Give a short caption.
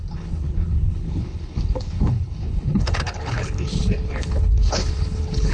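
Wind and water noise aboard a bass boat.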